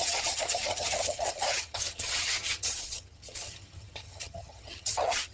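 Scissors cutting through pattern paper: a faint, quick run of snipping and paper crackle that dies away about one and a half seconds in, with a short burst of cutting again near the end.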